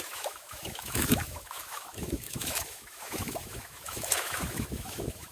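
Wind buffeting the microphone over choppy sea splashing and slapping irregularly against a bamboo outrigger boat.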